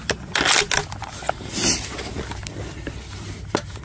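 .270 Winchester rifle being handled and readied on the bench rest: a quick cluster of sharp clicks and knocks just before a second in, the loudest part. A few softer single clicks and a brief rustle follow. No shot is fired.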